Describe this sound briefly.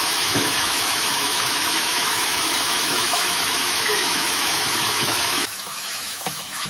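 Water rushing steadily from a bathtub tap into the tub.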